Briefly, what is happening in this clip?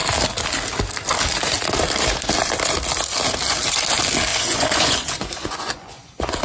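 Plastic shrink-wrap crinkling and tearing as it is pulled off a cardboard trading-card box. After a brief pause, the cardboard box is opened.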